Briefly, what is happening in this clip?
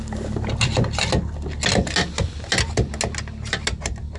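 A boat's engine idling with a steady low hum, under irregular water splashes and knocks at the hull as a large cod is held alongside and unhooked at the surface.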